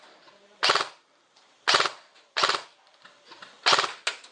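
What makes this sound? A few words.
airsoft gun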